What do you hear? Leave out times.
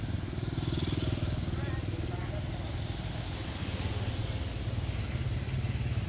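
Street traffic dominated by motorcycles.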